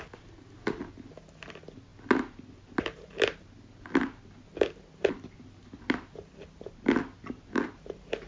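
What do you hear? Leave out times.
White chalk sticks being bitten and chewed.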